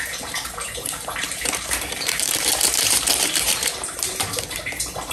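A foil spice packet crinkling as it is shaken and tapped to pour masala powder into a pot. The crinkling turns into a dense burst of fine crackling about two seconds in, lasting over a second.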